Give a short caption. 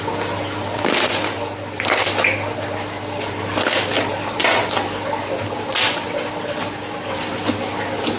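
Thick, glossy slime being stretched, folded and pressed by hand: wet, sticky squelches and pops.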